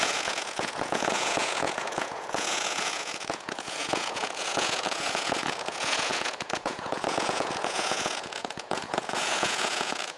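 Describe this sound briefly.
Professional fireworks display: a dense, continuous volley of rapid bangs and crackling.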